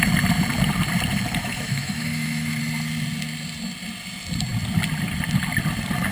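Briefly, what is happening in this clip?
A scuba diver breathing through a third-lung hookah regulator underwater, in a slow cycle.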